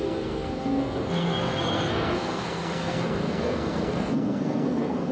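Electric passenger train running: a steady rumble of wheels on rails, with faint whining tones from the drive coming and going.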